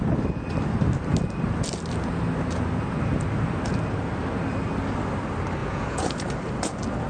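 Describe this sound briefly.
Steady roar of highway traffic with semi trucks passing, a low engine drone under the road noise.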